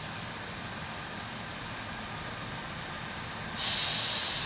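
Northern Class 142 Pacer diesel multiple unit at the platform, its underfloor diesel engine giving a steady low rumble. Near the end a loud hiss starts suddenly and keeps going.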